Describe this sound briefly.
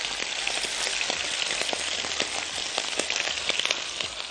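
Pieces of Egyptian baladi sausage sizzling and crackling in hot oil in a wok. The loud, steady sizzle is the sign that the pan is hot enough to sear the sausage rather than let it release its water and stew.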